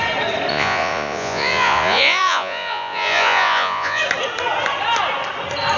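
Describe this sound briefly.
Basketball being dribbled on a hardwood gym floor, with short sneaker squeals from players cutting on the court, under steady spectator chatter.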